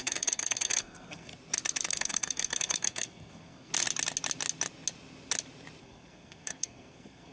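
Mechanical flip clock being advanced by hand with its setting dial: the minute tiles click over in three quick runs of rapid clicks, then one or two at a time near the end.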